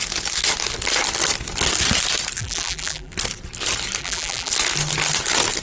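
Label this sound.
foil wrapper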